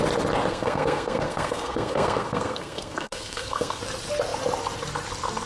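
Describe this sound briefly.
Hot oil in a wok spitting and crackling hard as soy-sauce-coated meat pieces deep-fry, the wet marinade making the oil spatter.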